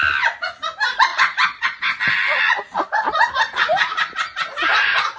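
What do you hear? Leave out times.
A person laughing hard, in quick repeated bursts broken by longer high-pitched stretches.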